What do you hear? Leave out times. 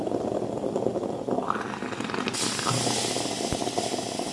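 Aluminium stovetop moka pot on a gas burner bubbling and sputtering steadily as the brewed coffee spurts up into the top chamber, the sign the brew is nearly done.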